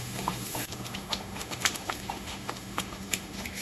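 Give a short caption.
Coconut milk poured into hot masala paste in a non-stick wok.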